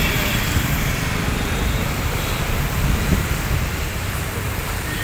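Distant Boeing 777-300ER jet engines at takeoff power: a steady low rumble.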